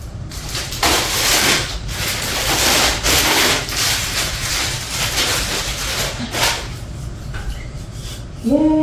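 Plastic packaging rustling and crinkling in short bursts while a folding metal Christmas tree stand is unwrapped and handled.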